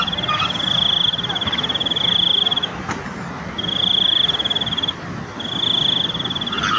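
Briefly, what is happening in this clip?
Frogs calling.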